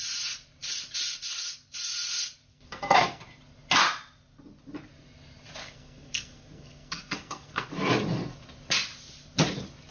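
Green gas hissing in three short bursts as it is injected from the can into an airsoft shotgun's gas reservoir. After that come scattered clicks and knocks of the reservoir and gun being handled and fitted together.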